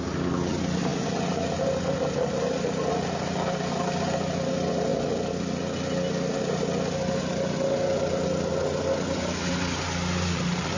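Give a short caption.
Small petrol engine of a vibratory plate compactor running steadily at working speed as the plate tamps patch material into a wet pothole.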